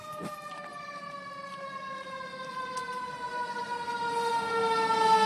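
Fire engine siren wailing, its pitch falling slowly and steadily and growing louder near the end as the engine comes closer.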